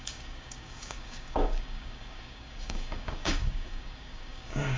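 Trading cards and a rigid plastic card holder being handled on a table: scattered light clicks and taps, with two louder knocks about one and a half and three and a half seconds in.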